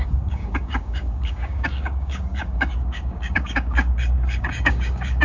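Mallard ducks quacking in quick, irregular short calls, several a second, while being hand-fed grass.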